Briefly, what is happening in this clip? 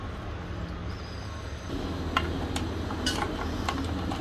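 Light clicks and rattles of plastic wire connectors and cables being handled.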